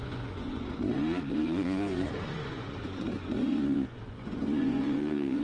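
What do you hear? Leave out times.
Dirt bike engine revving up and falling back again and again.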